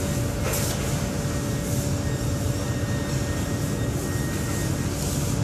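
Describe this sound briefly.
Steady rumble of workshop machinery running, with a faint steady hum over it.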